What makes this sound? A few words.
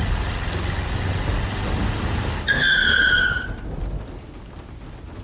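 thunder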